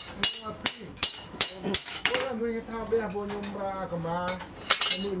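Hand hammer striking a long steel knife blade, forged from an old chainsaw part, against a steel post used as an anvil. It gives sharp metallic clinks with a short ring, about three a second, with a pause of a second or so in the middle.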